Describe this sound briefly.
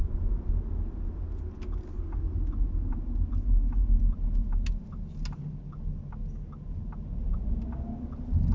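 Low, steady rumble of road and drivetrain noise inside the cabin of a moving 2021 Audi A4 Avant.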